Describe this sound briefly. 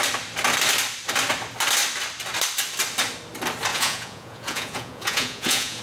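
Rolling shutter curtain being fed over its axle and down the guide rails.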